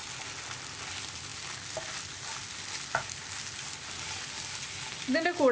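Beaten egg frying with a steady sizzle in a non-stick pan while a wooden spatula stirs it, with two light ticks about one and a half and two and a half seconds in.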